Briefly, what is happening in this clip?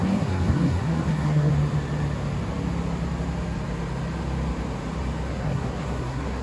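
A GWR Class 166 Turbo diesel multiple unit pulls out under power.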